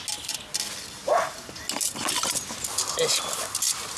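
Scattered sharp metallic clinks and jangling from handling a water jerry can beside a steel storm kettle with a chained stopper.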